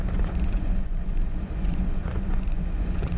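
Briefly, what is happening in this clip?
Single-engine Cessna's piston engine and propeller running at low taxi power, a steady low drone.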